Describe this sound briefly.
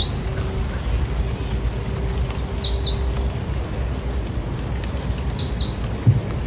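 Steady high-pitched drone of insects with a few short, high bird chirps, some in pairs, over a low outdoor rumble.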